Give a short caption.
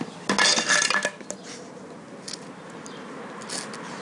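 A broom knocking and clattering as a Labrador puppy chews and tugs at its wooden head and handle: scattered sharp clicks and taps.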